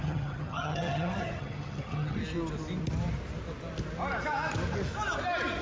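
Shouting voices from players and spectators during an indoor five-a-side football game, with a few sharp thuds of the ball being kicked; the loudest thud comes about two and a half seconds in.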